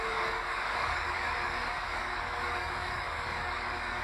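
Northern class 195 diesel multiple unit standing at a platform with its engine idling: a steady low hum under an even hiss.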